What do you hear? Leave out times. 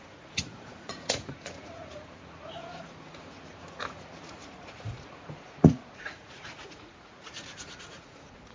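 Kitchen knife cutting through a raw chicken's joints and knocking on a wooden cutting board: a series of separate sharp knocks and cracks.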